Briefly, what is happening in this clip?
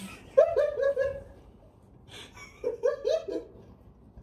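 High-pitched laughter in two bursts of short, falling 'ha-ha' syllables.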